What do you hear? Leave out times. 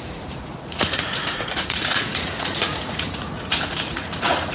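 Foil wrapper of a 2020 Panini Select football card pack crinkling and tearing as it is ripped open by hand.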